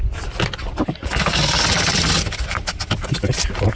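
Hands cleaning grime off a car's engine bay: a rag rubbing and scraping over greasy plastic and metal parts, with a rushing hiss for about a second and scattered small clicks and taps.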